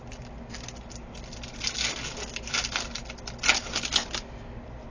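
Trading-card pack wrapper crinkling as it is handled and opened, in a cluster of crackly rustles from about two to four and a half seconds in.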